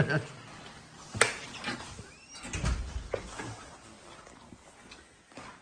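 Handling noise of a heavy electric unicycle being carried and set down on a concrete floor: a sharp click about one and a half seconds in, then a low thump and another click about three seconds in.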